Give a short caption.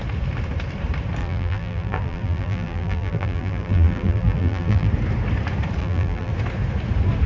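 Large wooden barn fire burning fully engulfed: a steady low rumble of the flames with constant crackling and popping of burning timber.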